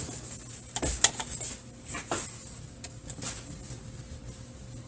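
Scattered light clicks and taps, a few every second or two, over a steady low hum in a small room.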